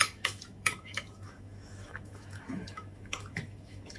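A metal spoon clinking and scraping against a dish of kare-kare sauce while it is served: several sharp clinks in the first second or so, then two more a little past three seconds.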